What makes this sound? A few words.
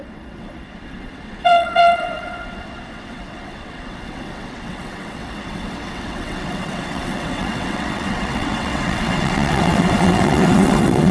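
freight train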